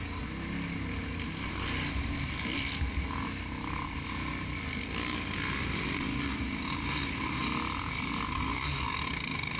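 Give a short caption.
Can-Am Outlander XXC ATV engine running hard on a racecourse, heard close up, its revs rising and falling again and again as the rider throttles on and off.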